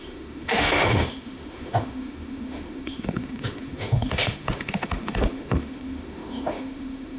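A Russian Blue kitten scrambling up a plush-covered cat tree, a brief scrape about a second in, then a quick run of light taps and knocks as it paws at a wand toy on the top platform.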